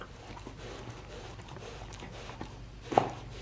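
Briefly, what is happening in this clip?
A dog licking a wooden cutting board and the rug beside it.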